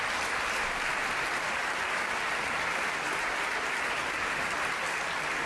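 Concert audience applauding steadily, a dense even clatter of many hands clapping.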